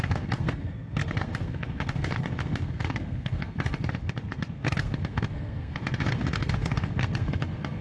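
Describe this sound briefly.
Aerial fireworks.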